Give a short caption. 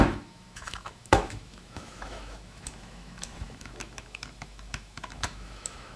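Irregular clicks and taps of a computer keyboard and mouse being worked.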